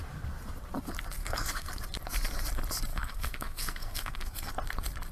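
Yorkshire terrier licking and eating a puppuccino of whipped cream from a paper cup held up to a close microphone: a quick run of wet smacking and lapping clicks, getting busier about one and a half seconds in, over a steady low rumble.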